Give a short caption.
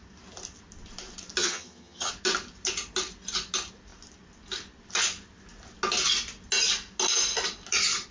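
Metal ladle scraping and clinking against the sides and bottom of an aluminium pressure cooker as the potatoes in a pea curry are mashed and stirred. Short, irregular strokes.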